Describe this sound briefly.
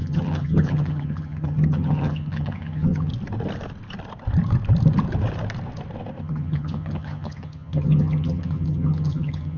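Underwater audio from a submerged action camera in its waterproof housing.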